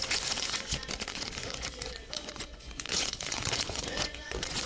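Clear plastic bag crinkling and crackling as it is handled, with the loudest crackle about two and a half seconds in.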